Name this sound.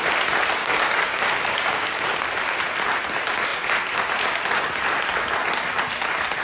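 applause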